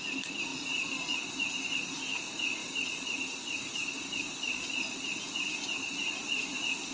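A cricket chirping steadily, about three high chirps a second, over a faint low background hum, with a single sharp click about half a second in.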